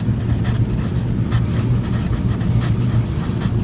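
Wooden pencil writing on lined notebook paper: quiet, irregular scratchy strokes as the letters are formed, over a low steady hum.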